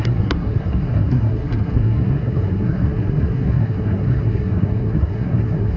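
Cabin noise inside a Boeing 787-9 descending on approach: a steady low rumble of the GEnx engines and the airflow over the fuselage. A few faint clicks from the cabin come through in the first two seconds.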